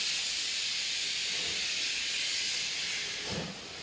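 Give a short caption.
TY42-107 2-10-0 steam locomotive starting away.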